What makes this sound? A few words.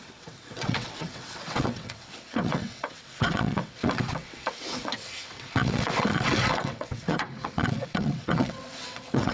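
deer carcass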